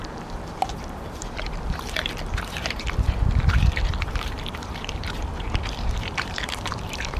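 Siberian husky chewing and biting a whole raw mackerel: irregular crunches and clicks of teeth on the fish, with a low rumble swelling around the middle and again near the end.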